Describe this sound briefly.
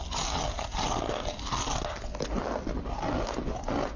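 Refrozen freezer frost crunched between the teeth: a dense, unbroken run of crisp crunches and crackles.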